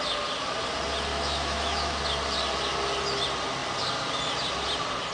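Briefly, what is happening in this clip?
Small birds chirping over and over, with a car engine running at low revs as the car creeps back and forth.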